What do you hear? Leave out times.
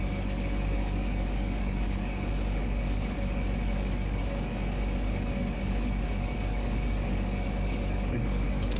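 Steady room hum from running machinery.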